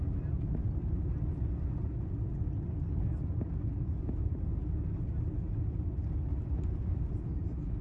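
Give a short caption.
Airbus A350-900 landing rollout heard from inside the cabin: a loud, steady low roar from the jet's engines and its wheels on the runway, with the wing spoilers raised.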